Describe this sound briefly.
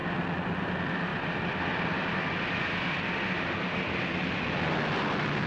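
Boeing B-17 Flying Fortress bombers' four radial engines running at takeoff power: a loud, steady drone that swells a few times as the planes go by.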